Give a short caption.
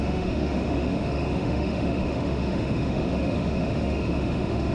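Steady engine and airflow drone heard inside a small aircraft's cockpit during the landing rollout, with the engine at low power as the aircraft slows and turns off the runway onto a taxiway. The drone holds at one even level and pitch throughout.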